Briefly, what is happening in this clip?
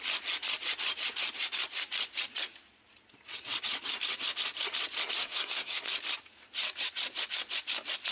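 Curved hand pruning saw cutting through a green anting putri (Wrightia religiosa) stem.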